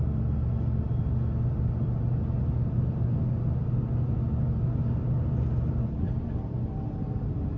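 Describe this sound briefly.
Alexander Dennis Enviro300 bus's diesel engine running, heard from the rear seats inside the saloon.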